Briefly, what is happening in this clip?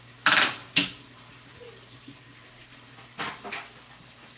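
Saltwater aquarium water trickling over a steady low electrical hum of tank equipment, with the powerheads switched off.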